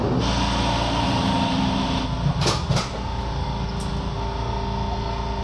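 Electric commuter train heard from inside the carriage: a steady low rumble with several held electric tones over it.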